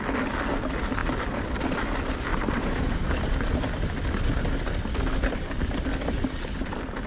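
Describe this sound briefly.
Wind rushing over a GoPro microphone and the rumble and rattle of a Trek Fuel EX 7 full-suspension mountain bike riding fast down a dirt trail, steady throughout.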